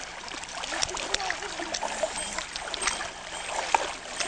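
Shallow water sloshing and splashing around the legs of people wading through it, in many small irregular splashes.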